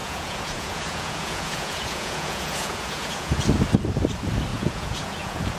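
Outdoor wind: a steady rustling hiss, then from about halfway gusts buffeting the microphone in uneven low rumbles.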